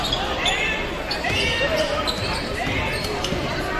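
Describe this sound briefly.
Indoor basketball game sound: a basketball bouncing on a hardwood court, with the voices of players and spectators carrying through the echoing gym.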